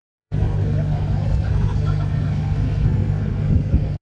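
A motor running close to the microphone: a loud, steady low hum with rumble, cutting in abruptly about half a second in.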